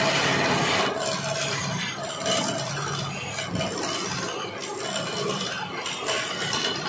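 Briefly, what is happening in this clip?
Wood lathe spinning a large log while a turning chisel scrapes and cuts into the rotating wood: a steady rasping with a regular pulse.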